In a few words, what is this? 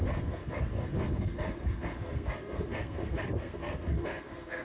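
cheetah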